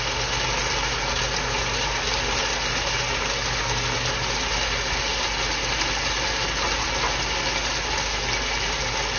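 Tomato and pepper sauce simmering in a pot, a steady sizzling and bubbling, with a low hum underneath that stops about halfway through.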